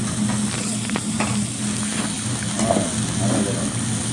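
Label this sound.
griddle sizzle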